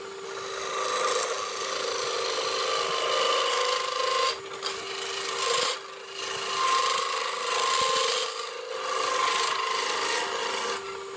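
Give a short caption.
Hand-held turning chisel cutting the face of a wooden disc spinning on a wood lathe: a rasping, hissing scrape over the lathe's steady hum. The scrape breaks off briefly several times as the tool comes off the wood.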